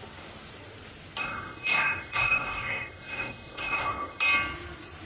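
A spoon stirring in an iron kadai, knocking against the pan about six times from a second in, each knock leaving a short metallic ring.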